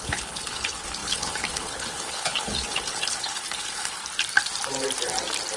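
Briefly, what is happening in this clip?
Siomai dumplings pan-frying in hot oil: a steady sizzle with many small crackling pops, on a flame just turned down from fairly high.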